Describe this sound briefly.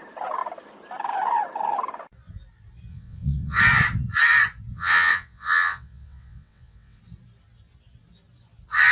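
Several birds calling in turn.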